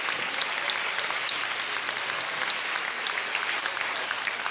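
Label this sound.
applause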